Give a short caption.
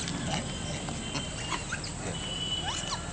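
Rhesus macaques giving a few brief high squeaks and chirps, scattered and spaced apart over a quiet background.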